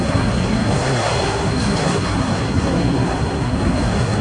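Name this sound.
freight train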